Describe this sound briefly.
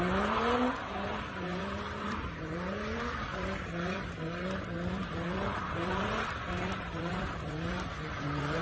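Car engine revving up and down over and over, its pitch climbing and dropping in quick repeated rises, over a steady hiss of rain and wet road.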